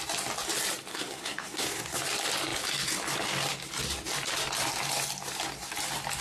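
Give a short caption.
White padded paper mailer being handled and torn open.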